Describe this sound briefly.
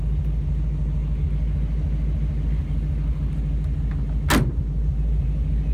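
GM 350 V8 idling steadily through dual exhaust, a low, even rumble.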